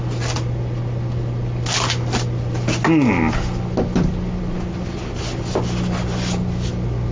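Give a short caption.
Handling noise from a foam RC airplane and its styrofoam packaging: scattered light rustles, scrapes and clicks as hands set a wing down and rummage in the foam box.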